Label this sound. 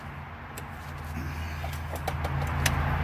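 breaker bar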